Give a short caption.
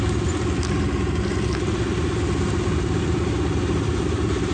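Combine harvester's diesel engine running steadily, an even drone that does not change speed.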